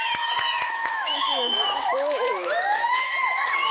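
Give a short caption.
A group of young children cheering with long high-pitched screams and whoops, mixed with hand clapping.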